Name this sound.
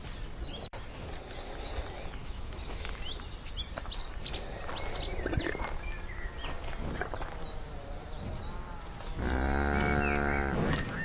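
cow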